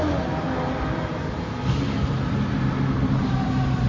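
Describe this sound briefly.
Commuter train's diesel engine humming as it stands at the platform.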